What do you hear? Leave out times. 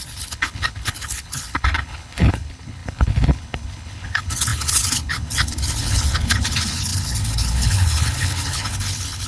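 Toothbrush scrubbing a Grey of Canada 6-inch offset adjustable spanner in a tin of liquid: faint, irregular scratchy bristle strokes with occasional sharp clicks.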